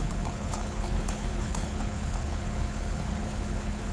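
A few sharp computer-mouse clicks, about four in the first two seconds, over a steady low hum of the recording setup.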